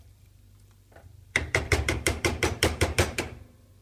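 A spoon knocking against a steel saucepan about a dozen times in quick succession while stirring risotto, then a metal lid clattering onto the pot near the end.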